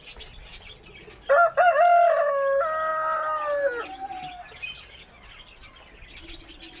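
A rooster crows once, a long call starting about a second in and lasting some two and a half seconds, dropping in pitch at its end. Faint chirps of smaller birds sound around it.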